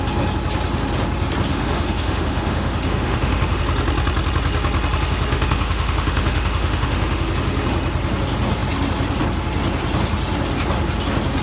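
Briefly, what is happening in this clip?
T-25 tractor's two-cylinder air-cooled diesel running steadily while it pulls and drives a Welger AP 45 small square baler. The baler's mechanism clatters along with it.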